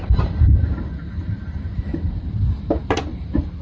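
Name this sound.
anode rod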